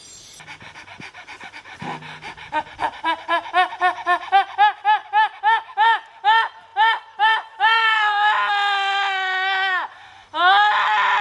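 A high voice giving short, repeated cries, each rising and falling in pitch, that come quicker and louder, then two long held cries, the second sliding slightly down.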